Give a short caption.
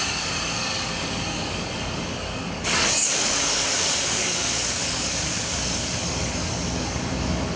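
Mayekawa PSA nitrogen gas generator running with a steady low rumble, and the hiss of gas venting through its exhaust silencer.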